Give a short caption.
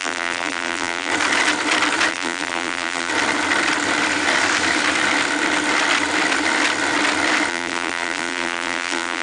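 Riding noise of a road bike picked up by a bike-mounted camera.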